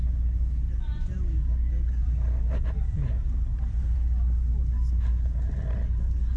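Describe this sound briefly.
A steady low rumble throughout, with faint voices in the background.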